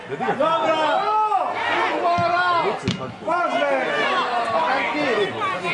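Several voices on a football pitch calling out over one another, with one sharp knock about three seconds in.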